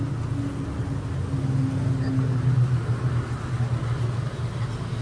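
A motor vehicle running: a low, steady hum, with a higher steady tone over it that fades out between two and three seconds in.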